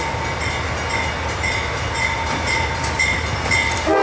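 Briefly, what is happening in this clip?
GE C39-8 diesel locomotive approaching, its engine rumble slowly growing louder.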